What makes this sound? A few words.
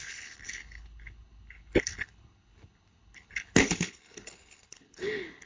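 wind-up toy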